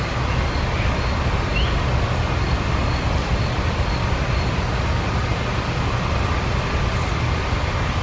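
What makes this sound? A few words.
engine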